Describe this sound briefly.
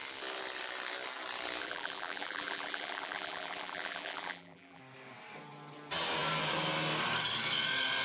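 MIG welding arc on aluminum, a steady crackling hiss and buzz.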